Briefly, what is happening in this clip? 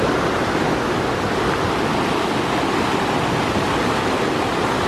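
Water rushing steadily and loudly down a concrete tube-slide flume and churning through its curving bowl.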